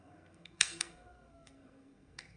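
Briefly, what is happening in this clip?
Plastic snap clips of a Samsung B310E phone's stiff back casing cracking loose one by one as a metal pry tool works along the seam: about nine sharp snaps.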